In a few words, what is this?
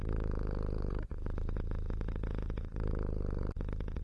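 cat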